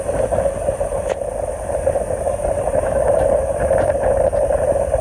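Boat engine running with a steady drone.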